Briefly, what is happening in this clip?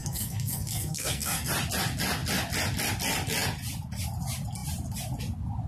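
Trigger spray bottle squeezed rapidly, spraying down a motorcycle wheel rim.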